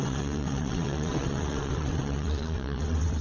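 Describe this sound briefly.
Steady low rumble of a motor vehicle engine running.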